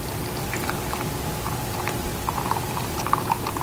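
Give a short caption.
Beer trickling faintly from a home-brew dispenser tap into a small glass.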